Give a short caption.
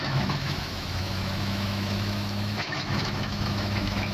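Komatsu PC300 hydraulic excavator's diesel engine running steadily under load as it digs and swings, with occasional knocks of coal and rock against the bucket.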